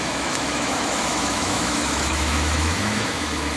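The 6 hp air-cooled single-cylinder Robin engine of an ST41 walk-behind tiller running steadily at idle. Its low note swells for a moment and then settles again.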